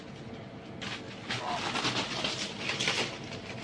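A man climbing a slender tarap tree barefoot: irregular scraping against the bark and rustling, crackling leaves and twigs, starting about a second in and louder from then on.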